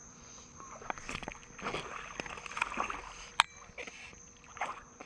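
A hooked bass splashing at the pond surface as it is brought in: a run of irregular water splashes, with one sharp click a little after halfway. A steady, high-pitched insect drone carries on underneath.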